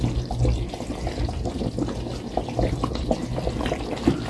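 Wooden spoon serving chunks of stewed beef in thick sauce from a pan onto a clay plate: irregular soft wet plops and drips, over a steady low hum.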